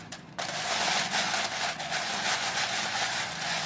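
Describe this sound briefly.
Rapid rasping scrubbing strokes on truck gearbox parts being cleaned.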